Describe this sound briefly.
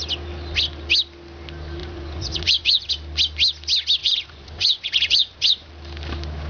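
Eurasian tree sparrows chirping: many short, high chirps, often several in quick succession, over a steady low hum.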